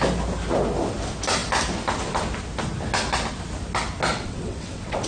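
Chalk tapping and scraping on a blackboard as characters are written: a string of short, sharp clicks at uneven intervals.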